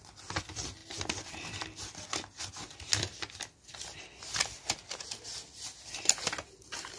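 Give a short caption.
Paper rustling and crinkling in quick, irregular crackles as paper pieces are handled and slid back into a paper envelope.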